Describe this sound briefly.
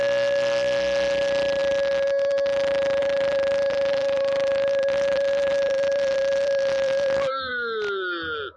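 Football commentator's drawn-out goal cry, a held "goooool" in two breaths: the first long note slides slowly downward.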